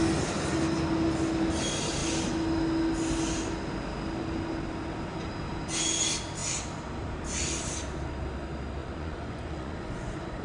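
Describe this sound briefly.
G:link Bombardier Flexity 2 light-rail tram running slowly through a curve.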